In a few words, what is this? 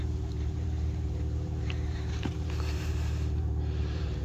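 rumble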